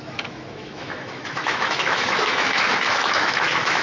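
Audience applauding: scattered claps build into steady applause about one and a half seconds in and grow louder.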